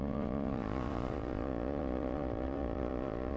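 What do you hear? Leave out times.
TVS Apache RR 310's 312 cc single-cylinder engine running under way at a steady cruise, its note climbing slowly.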